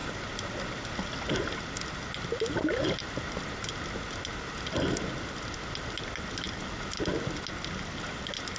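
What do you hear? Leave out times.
Snapping shrimp crackling underwater on a coral reef: irregular sharp clicks over a steady hiss.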